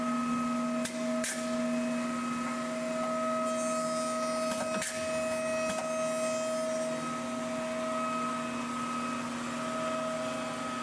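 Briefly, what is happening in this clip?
Maggi 3/50 edgebander running with its conveyor, end-trim and top and bottom trimmer motors on: a steady mechanical hum and whine, one tone pulsing in level, with a few sharp clicks along the way as a panel goes through.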